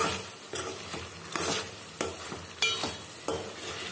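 Ladle stirring and scraping chicken pieces in masala around a metal pan, about one stroke every two-thirds of a second, over a steady sizzle of frying.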